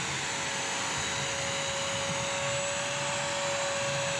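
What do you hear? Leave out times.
Bissell CrossWave wet/dry vacuum-mop running steadily, a constant whine over a high hiss of suction, as it is pushed over wet and dry food spills on a hard floor.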